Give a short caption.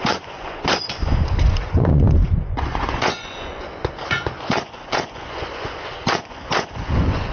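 Rapid 9×19 pistol fire from a Grand Power XCalibur, mostly in fast pairs with short breaks between strings. Some hits ring off steel plate targets with a short metallic ding.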